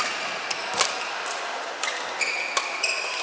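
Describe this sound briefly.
Badminton rally.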